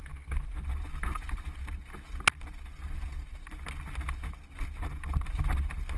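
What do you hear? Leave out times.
Mountain bike rolling fast down a dirt trail: wind rumbling on the microphone with the rattle of tyres and frame over dirt and stones.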